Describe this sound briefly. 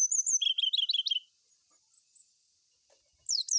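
Brown-chested jungle flycatcher singing: six short phrases of quick, high whistled notes, several sliding down in pitch.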